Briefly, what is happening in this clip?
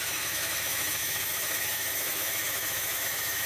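Wood lathe running while a turning tool cuts a spinning monkey puzzle log, a steady rough scraping of wood shavings over the machine's hum.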